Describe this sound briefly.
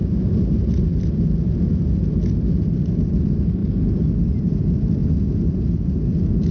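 Cabin noise of a Boeing 737 taxiing: a steady, even low rumble from the engines at taxi power and the wheels rolling on the taxiway, with a few faint light ticks.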